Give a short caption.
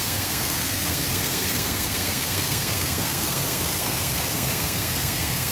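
Storm runoff cascading down a rock face in a steady rush of water, with a low rumble underneath.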